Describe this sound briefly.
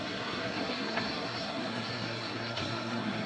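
Steady machine drone with several held tones from a medium-frequency 300 kW induction heating machine running while steel bars heat in its coils.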